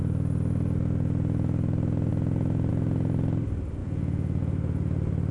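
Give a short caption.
Indian Roadmaster's V-twin engine running steadily while riding at road speed.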